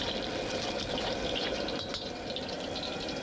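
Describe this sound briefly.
High-powered propane wok burner running under a wok, with fresh oil crackling and sizzling as it is ladled in and swirled around the hot, empty pan. Two light knocks come through the steady noise.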